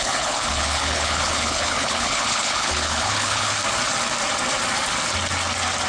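Hot pan of browned ground beef and onion sizzling as canned chili beans in sauce are poured in; the sizzle swells as the liquid hits the pan and then holds steady.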